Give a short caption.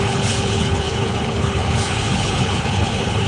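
Air blower of a scrap-aluminium melting furnace running steadily, with a constant hum over dense low noise. Occasional sharp clanks come as scrap aluminium is thrown in.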